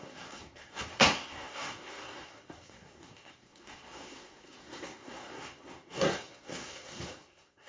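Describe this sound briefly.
Cardboard box and plastic wrapping rustling and scraping as a shield is worked out of its packaging, with a few sharp knocks.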